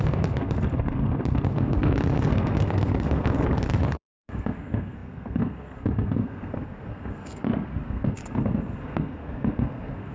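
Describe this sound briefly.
Large fireworks display: a dense, continuous barrage of bangs and crackling, heavy in deep booms.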